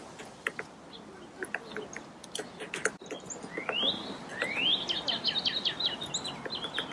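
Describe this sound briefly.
Hairy woodpecker calling, faintly.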